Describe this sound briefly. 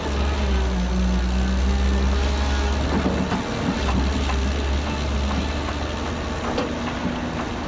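Diesel engines of a Shantui SD13 crawler bulldozer and a Zoomlion ZE210E hydraulic excavator running under load, the engine note rising and falling as they work. There are a few sharp knocks of stone and steel.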